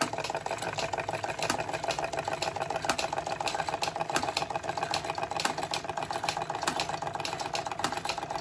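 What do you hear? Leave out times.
Märklin 16051 live-steam two-cylinder compound model engine running at speed, with a fast, even ticking clatter.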